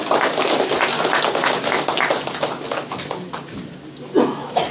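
A small group of people clapping after an introduction, the claps dying away about three seconds in. A brief voice sound comes near the end.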